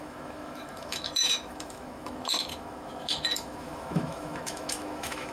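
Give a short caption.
Irregular sharp clicks and light metallic taps around a small alcohol stove and pot, over a faint steady background.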